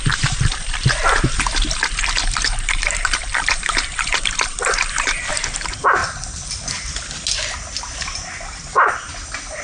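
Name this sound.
dog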